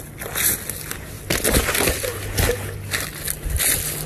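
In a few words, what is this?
footsteps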